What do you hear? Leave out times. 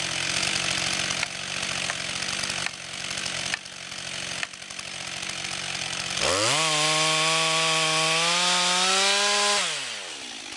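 Husqvarna 562 XP two-stroke chainsaw running and cutting wood.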